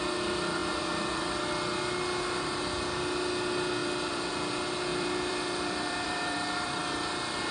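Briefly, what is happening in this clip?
Cincinnati 175-ton CNC hydraulic press brake standing under power, its hydraulic pump and motor running.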